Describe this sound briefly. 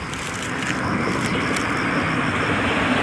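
A road vehicle passing by.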